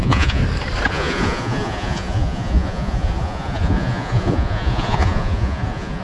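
Wind buffeting the microphone over a low rumble of skateboard wheels rolling on concrete, with a few sharp clacks of skateboards hitting the ground near the start and again about five seconds in.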